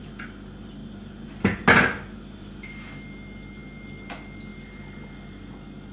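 Two sharp clunks close together about two seconds in as a blender jug full of smoothie is lifted off its motor base, with a short ring after them. Otherwise steady kitchen room tone with a few faint clicks.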